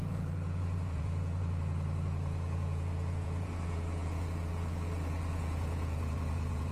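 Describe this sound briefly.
Ram 1500 TRX's 6.2-litre supercharged Hemi V8 running at a loud, steady fast idle just after start-up, with a deep low exhaust note through the quad tailpipes. This is the raised idle of a freshly started engine, which calms down after about a minute.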